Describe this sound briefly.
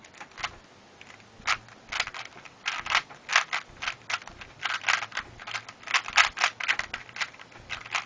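A 3x3 Rubik's cube turned rapidly by hand: fast runs of plastic clicking and clacking as the layers snap round, in bursts.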